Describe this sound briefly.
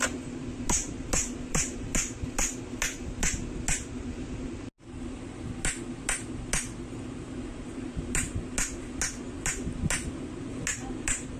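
Finger snaps.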